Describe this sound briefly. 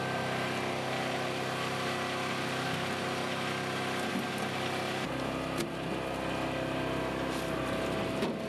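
Steady drone of a herring gillnet boat's engine and hydraulic net reel running.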